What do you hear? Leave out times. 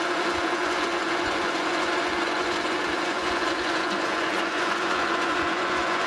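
Metal lathe running with the tool cutting along 1-inch bar stock, a light cut of about 10 thou: a steady machine hum with one constant mid-pitched tone over an even hiss.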